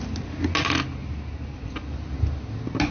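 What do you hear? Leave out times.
A crochet hook and scissors handled on a table: a few short hard clicks.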